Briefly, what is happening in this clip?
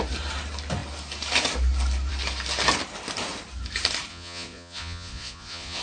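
Paper rustling and crumpling in irregular bursts as loose sheets are handled.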